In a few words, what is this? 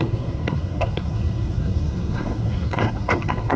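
hand tools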